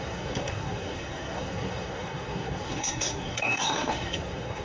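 A metal spoon clinking against an aluminium pressure cooker pot. There is a faint click about half a second in, then a quick cluster of sharp, ringing clinks about three seconds in.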